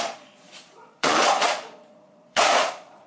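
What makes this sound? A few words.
impact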